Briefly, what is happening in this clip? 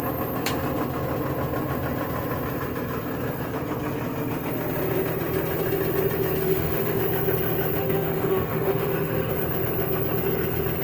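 LG washer-dryer combo running with its top panel off, its drain pump and drum motor giving a steady mechanical hum as the drum starts to spin up after the drain pump was replaced.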